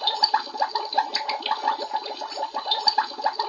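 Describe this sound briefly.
Water in the Magic Mixies toy potion cup bubbling steadily, a fast, dense run of small gurgling pops.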